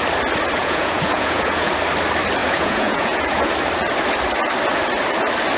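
Flowing river water running steadily: an even, unbroken rushing noise.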